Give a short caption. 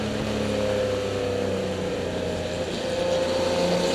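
BMW E30 race car's inline-six engine heard from inside the cockpit under racing load, its revs rising and falling through the corners.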